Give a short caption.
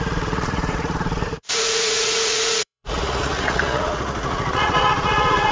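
KTM RC 200's single-cylinder engine running steadily while riding.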